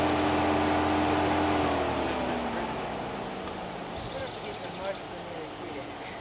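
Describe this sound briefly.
A road vehicle drives past.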